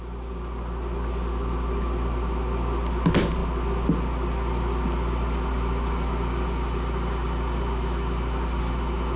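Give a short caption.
Steady hum of a NuWave PIC Gold portable induction cooktop running on its sear setting, with a few light knocks and taps as a plastic jar is handled over a plastic bowl while flour is poured.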